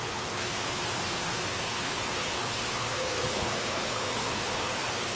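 Steady rushing noise of an indoor swimming pool: water churned by swimmers, echoing in the hall, at an even level throughout.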